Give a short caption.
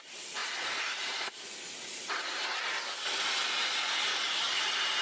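Eastwood Versa-Cut 40 plasma cutter torch cutting sheet metal at 27 amps and 30 psi air: a loud rushing hiss of arc and air.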